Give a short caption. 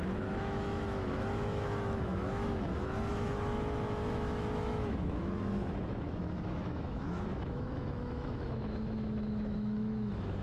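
Big-block Chevy 468 cubic inch V8 of a V-drive Sanger hot boat running underway, its pitch rising and falling with the throttle.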